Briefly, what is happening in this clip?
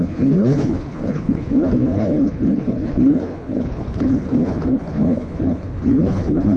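Off-road race vehicle's engine heard on board, rising and falling in pitch over and over as it is revved hard and backed off, with scattered knocks and clatter over rough ground.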